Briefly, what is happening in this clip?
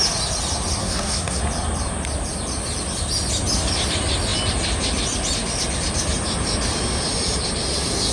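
Jet engine rumble from an Airbus A320 airliner rolling out after landing.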